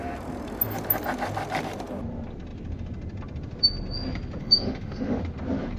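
E-bike braking on asphalt with its ABS working the hydraulic disc brakes: rapid, even clicking in two spells, with two short high brake squeals about three and a half and four and a half seconds in.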